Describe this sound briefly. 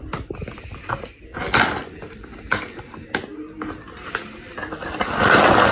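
A plastic zip bag of mineral specimens crinkling, with small rocks clicking against each other.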